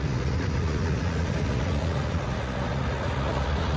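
Toyota 4Runner's V6 engine running at low speed as the SUV pulls out of a campsite, a steady low rumble that grows slowly louder near the end as it comes closer.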